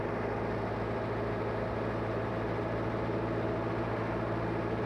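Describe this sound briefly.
Diesel engine of a JCB 4DX backhoe loader running steadily as it is driven.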